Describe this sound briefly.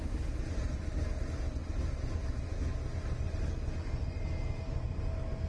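GEU40 diesel-electric locomotive's engine running close by.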